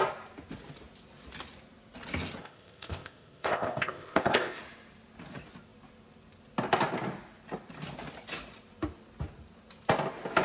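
Kitchenware clattering and knocking as trays and dishes are handled and set into a cabinet, in a handful of separate bursts a few seconds apart.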